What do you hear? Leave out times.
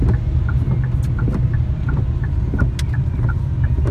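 Steady low rumble of a car driving on wet roads, heard from inside the cabin in typhoon rain.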